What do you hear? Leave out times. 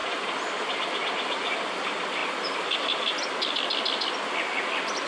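Oriental reed warbler singing.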